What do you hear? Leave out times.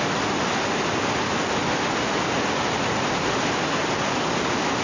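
Steady rushing of flowing water, an even wash of noise that holds at one level throughout.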